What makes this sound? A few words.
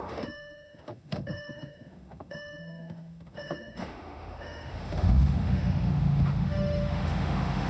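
diesel engine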